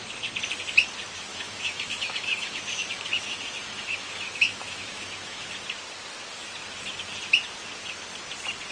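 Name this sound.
birds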